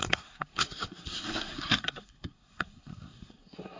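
Handling noise: a run of irregular clicks and light knocks, with the sharpest ones near the start and at about one and two seconds in.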